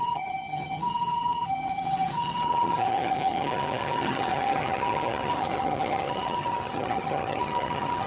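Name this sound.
siren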